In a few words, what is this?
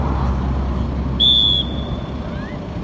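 whistle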